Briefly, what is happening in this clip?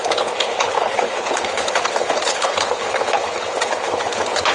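Wood fire crackling in a fireplace, faint.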